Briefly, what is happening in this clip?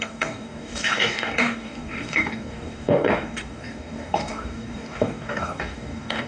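Coffee drinks being poured into a drinking glass: cold-brew concentrate, milk and coffee creamer. Short pours come between clinks and knocks of bottles, caps and cartons on the counter and against the glass.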